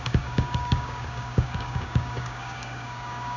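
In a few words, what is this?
pen writing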